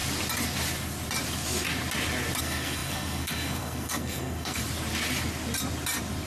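Irregular clicks and taps of utensils against a pan over a light sizzle as offal (horumon) cooks, with a steady low hum underneath.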